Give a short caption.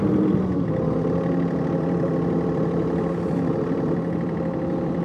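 John Deere 3046R compact tractor's diesel engine running steadily while the tractor pushes snow with its loader bucket.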